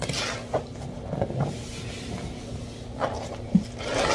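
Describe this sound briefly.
A soap-paste-loaded sponge squeezed and worked in a tub of foamy soapy water: wet squishing and dripping in several swells.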